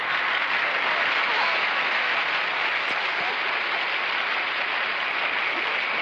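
Studio audience applauding steadily as a panelist is introduced.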